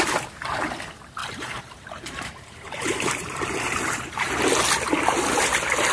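Feet wading and splashing through shallow creek water, growing louder and more continuous from about two and a half seconds in.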